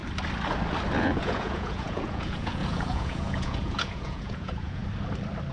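Fishing kayak on the water with a steady low rumble and a light wash of water or wind. One sharp click about three and a half seconds in.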